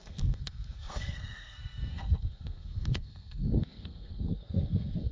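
A released largemouth bass splashes into the water at the start, followed by a run of low bumps and knocks. A brief high, falling chirping comes about a second in, and a sharp click just after the midpoint.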